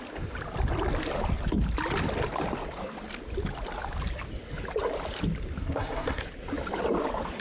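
Kayak paddling: paddle strokes splashing and water washing along the kayak, with a few sharp knocks scattered through.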